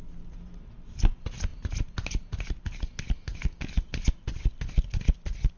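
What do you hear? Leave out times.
A deck of tarot cards being shuffled by hand, starting with a few soft handling sounds.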